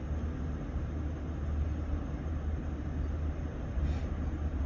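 ÖBB Regionalexpress passenger train running at speed, heard from inside the carriage as a steady low rumble.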